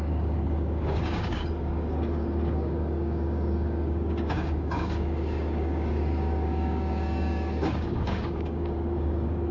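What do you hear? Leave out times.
Bobcat E26 mini excavator's diesel engine running steadily under working load, with a number of short knocks and clanks scattered through it.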